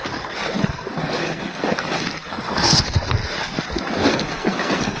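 Stand-up paddleboard moving through shallow river water: paddle strokes splashing and water washing along the board, with a few sharper splashes and knocks, the loudest about three seconds in.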